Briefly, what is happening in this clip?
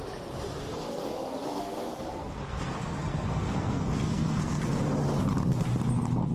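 Opel Corsa-e electric rally car's motor whine, rising and falling in pitch as it drives through.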